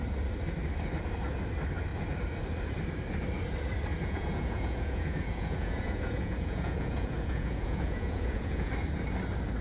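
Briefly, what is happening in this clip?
Open-top hopper cars of a manifest freight train rolling past close by: a steady, loud rumble of steel wheels on the rails that holds even throughout.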